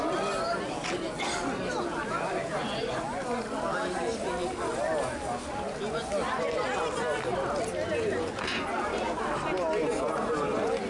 Gyumri, Arménie - Gyumri market
The daily Gyumri market, where you can find absolutely everything you want. A long walk between the between vendors' stalls.